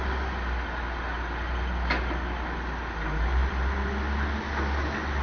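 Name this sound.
excavator engine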